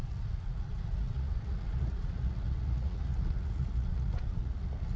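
Steady low rumble of a vehicle moving slowly through streets, picked up by its own drive recorder: engine and road noise with a few faint ticks about four to five seconds in.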